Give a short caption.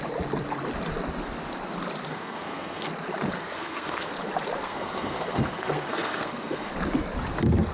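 Water swishing and lapping around a kayak as it is paddled.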